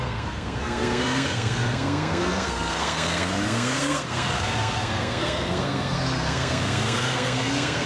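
Police motorcycle engine ridden hard through a tight course of corners, revving up again and again: the pitch climbs in short bursts of throttle, drops back, and climbs again.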